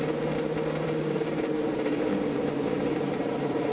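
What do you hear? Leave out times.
TC 850 race car's engine heard from inside the cockpit, running steadily at a constant pitch.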